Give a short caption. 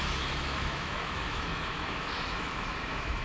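Steady road and wind noise from riding a bike along a road, with traffic.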